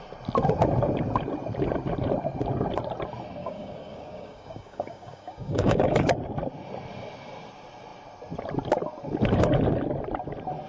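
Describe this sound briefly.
Underwater recording of a scuba diver's exhaled bubbles gurgling past the camera. The bubbles come in bursts.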